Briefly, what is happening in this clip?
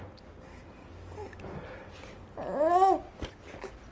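Young baby cooing.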